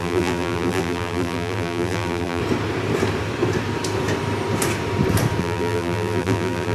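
Steady low hum and rumble of room noise, with a few faint short clicks.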